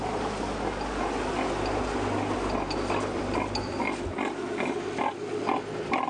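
Pigs grunting, with many short calls from about one and a half seconds in, over a steady low hum that fades out about five seconds in.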